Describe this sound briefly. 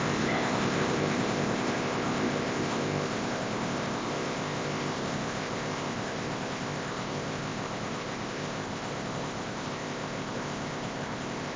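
Swollen river in flood, muddy floodwater rushing in a torrent: a loud, steady roar of water that never lets up.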